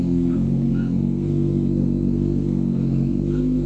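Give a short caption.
Kawasaki Z1000's inline-four engine idling steadily through an Orion slip-on muffler fitted to the stock header, with the catalytic converter cut out of the pipe.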